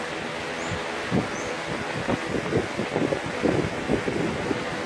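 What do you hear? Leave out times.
2004 Lasko Weather Shield box fan switched on.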